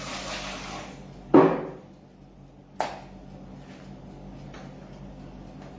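Kitchen handling sounds: a short hiss, then a loud knock about one and a half seconds in and a sharper click a second later, over a low steady hum.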